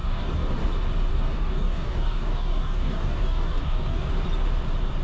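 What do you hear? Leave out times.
2010 IC FE school bus with its MaxxForce DT inline-six turbodiesel running at a steady cruise, with road noise; pitch and loudness stay even throughout.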